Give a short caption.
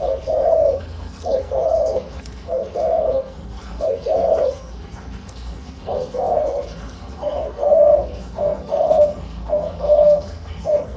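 Caged spotted doves cooing over and over in low, rhythmic phrases of short coos.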